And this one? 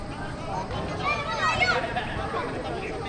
Soundscapes > Urban
250731 175435 PH Lively afternoon in Filipino suburb
Lively afternoon in a Filipino suburbs. I made this recording during a pleasant afternoon, from the terrace of a house located at Santa Monica Heights, which is a costal residential area near Calapan city (oriental Mindoro, Philippines). One can hear kids and teen-agers playing ball on the playground of the subdivision. In the background, some cicadas, birds chirping, and on the right side of the scene, people chanting for the Holy Mass held in the nearby seminary. On the left, one can also hear an entertainer talking in a microphone to comment a basket-ball contest taking place further. From time to time, few vehicles (mostly motorcycles) pass by. At #5:05, the bell from the nearby church starts ringing. And at #8:10, one can hear the fog horn of a ship leaving the harbour of the city. Recorded in July 2025 with a Zoom H6essential (built-in XY microphones). Fade in/out applied in Audacity.